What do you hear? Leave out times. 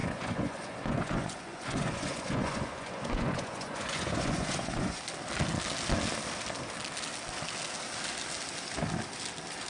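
Vacuum cleaner running with a steady rushing hiss, while debris sucked into it clatters and cracks in irregular bursts, bunched in clusters.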